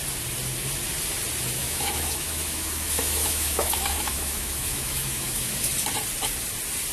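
Wooden spatula scraping and tapping in a nonstick frying pan, a few light clicks and scrapes over a steady hiss.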